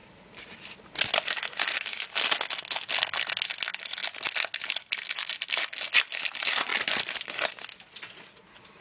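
Crinkling of a trading-card pack wrapper as it is opened and the cards are handled: a dense run of small crackles starting about a second in and lasting about six seconds.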